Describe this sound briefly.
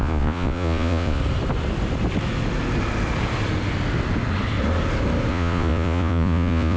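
Police motorcycle riding through city traffic, with engine and wind noise on the microphone throughout.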